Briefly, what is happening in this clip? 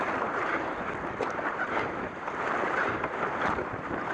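Repeated paddle strokes splashing and river water rushing around a K1 racing kayak as it runs over shallow riffles, with wind buffeting the microphone.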